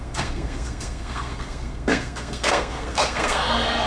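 Clear plastic cutting plates being handled and knocked together, with several sharp clacks, then an electric die-cutting machine's motor starts and runs steadily near the end.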